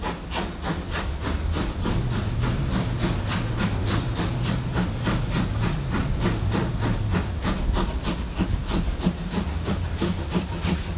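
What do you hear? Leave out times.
Class 01 two-cylinder steam locomotive working in with a steady rhythmic exhaust beat and a hiss of steam.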